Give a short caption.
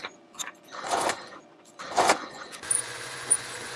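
Milling machine running while an end mill cuts the head of a steel flange-head bolt held in a collet block, a steady machining noise, broken by several short loud noisy bursts.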